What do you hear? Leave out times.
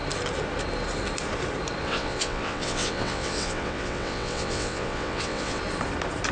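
Small ink dauber tapped and rubbed along the edges of book-page paper scraps: quick light taps and papery scratches, coming in clusters, over the steady hum of an electric fan.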